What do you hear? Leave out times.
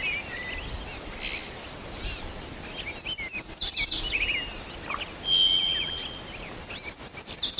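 Nature ambience with a calling animal.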